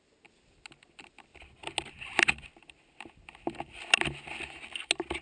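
Handling noise on a helmet-mounted camera pole: irregular knocks, clicks and rustles as the bike helmet is taken off and handled. The sound grows busier from about one and a half seconds in.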